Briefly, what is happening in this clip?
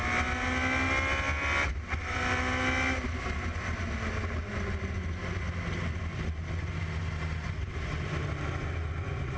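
Formula Promotion single-seater's racing engine at full race pace on track, its pitch climbing through the gears and dropping as the car slows for corners, over heavy wind noise in the open cockpit.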